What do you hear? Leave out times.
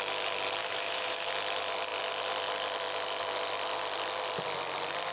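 Motor-driven Lego Technic inline-four engine model running fast: a small electric motor's steady whine with the plastic pistons and crankshaft whirring.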